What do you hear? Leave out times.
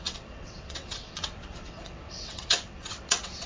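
Irregular sharp metallic clicks and taps of a small hand tool and screws against a metal license plate bracket as the screws are fitted and hand-tightened, over a steady low hum.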